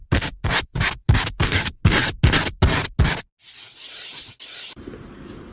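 A quick series of about eleven short scratching strokes, roughly three a second, then two longer scrapes about three and a half seconds in.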